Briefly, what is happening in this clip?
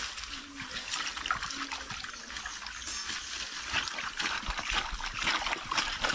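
Banana fibres being washed by hand in water, with irregular splashing and trickling as the fibres are rinsed to soften them.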